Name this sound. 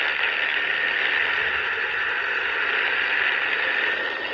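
wind noise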